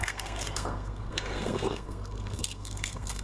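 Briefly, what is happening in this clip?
Eggshell crackling and scraping as an egg is peeled by hand with the fingernails, a close-up string of small sharp clicks and crackles.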